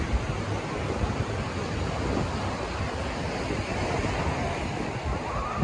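Steady wash of surf breaking on a sandy beach, with wind buffeting the microphone.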